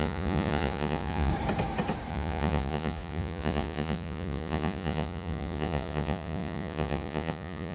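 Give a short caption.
Wheels of a JR Utsunomiya Line suburban electric train clacking over the rail joints as it runs into a station at low speed.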